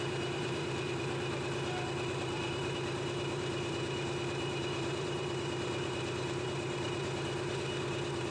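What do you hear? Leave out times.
Ship's main engine, a large inline multi-cylinder marine diesel, running loud and steady at a constant speed during an engine test.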